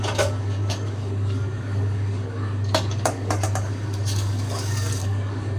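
Soaked rice tipped from a bowl into a steel pot of nearly boiling spiced water, then stirred with a metal slotted spoon: scattered clicks and taps of metal on metal, with a short hiss about four and a half seconds in as the rice goes into the water. A steady low hum runs underneath.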